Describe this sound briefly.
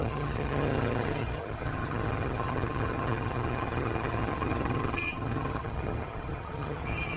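Single-cylinder engine of a Yezdi motorcycle running steadily as it rides along.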